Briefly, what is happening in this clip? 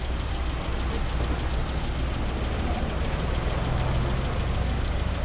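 Several car engines idling in traffic stopped at a red light: a steady low rumble.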